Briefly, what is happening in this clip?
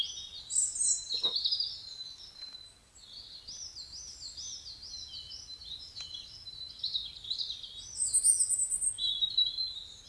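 Several songbirds singing and chirping in high, warbling phrases and rapid trills, over a quiet background with a few faint clicks.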